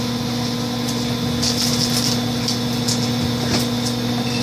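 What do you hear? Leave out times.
Steady electrical hum under faint clicks and rustles of trading cards being handled in plastic sleeves and top loaders.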